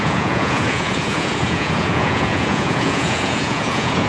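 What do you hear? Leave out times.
Indian Railways train horn sounding two long, multi-note blasts.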